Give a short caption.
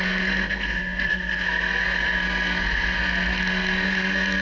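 Radical sports-racing car's engine heard onboard at racing speed. The revs fall off.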